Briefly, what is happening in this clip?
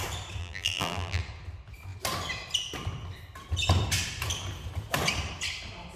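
Badminton doubles rally on an indoor court, with racket strikes on the shuttlecock, shoe squeaks on the floor and footfalls echoing in a large hall.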